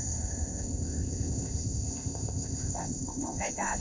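A steady, high-pitched chorus of insects chirring without a break, with faint voices briefly near the end.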